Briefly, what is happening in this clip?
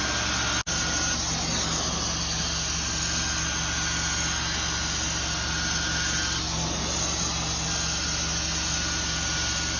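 Carpet cleaning extraction wand spraying and vacuuming a carpet: a steady hiss and suction roar over a machine hum.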